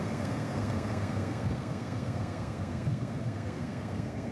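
Wind buffeting the microphone in a steady low rumble, over the rush of ocean surf breaking.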